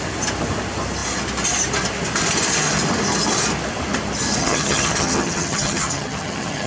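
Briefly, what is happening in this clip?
Kobelco SK200 hydraulic excavator's diesel engine running as the bucket digs rocks from the riverbed, with rocks scraping and knocking against the steel bucket several times, over a steady rush of river water.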